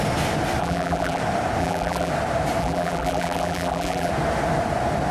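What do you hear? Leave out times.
Airport shuttle people-mover train running at steady speed in a tunnel, heard from inside the car: a constant whine over a rolling rumble, with a few light clicks along the way.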